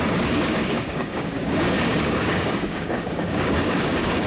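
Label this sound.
freight train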